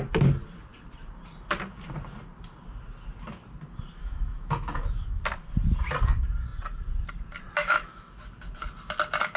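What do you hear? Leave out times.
Scattered clicks, knocks and rattles of a plastic gas can's cap and pour spout being handled, before the lawn mower's tank is filled.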